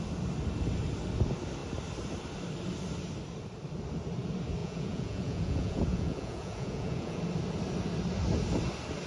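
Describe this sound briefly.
Jet engines of an Allegiant Airbus A320-family airliner running at taxi power: a steady engine noise. Wind rumbles unevenly on the microphone underneath it.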